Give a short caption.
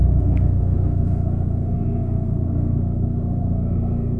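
Audi A6 C6's 2.0 TDI four-cylinder diesel running, heard from the cabin: held at about 1,800 rpm.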